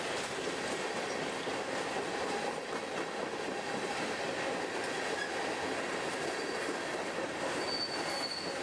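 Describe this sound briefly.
Empty coal hopper cars of a Union Pacific freight train rolling past, a steady rumble of steel wheels on rail with clatter over the rail joints.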